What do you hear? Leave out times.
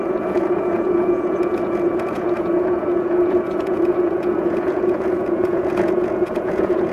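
A steady mechanical whine from a ride in motion, holding one pitch with overtones above it.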